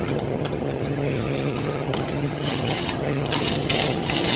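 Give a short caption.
Fingertips rubbing transfer tape and vinyl lettering down onto the skin of a large latex balloon: faint scraping over a steady room hum.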